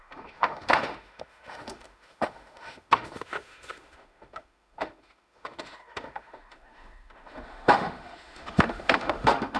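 A string of sharp knocks and thuds, spaced irregularly, with a quick run of loud wooden bangs and clattering near the end, like wooden pallets being knocked about.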